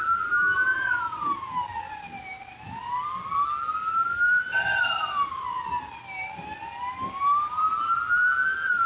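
Emergency-vehicle siren in a slow wail, faint, rising and falling about every four seconds. A second siren overlaps it at the start.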